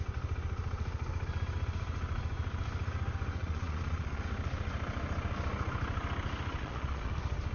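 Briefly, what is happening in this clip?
KTM 390 Adventure's single-cylinder engine running steadily as the bike rolls slowly over a snow-covered road.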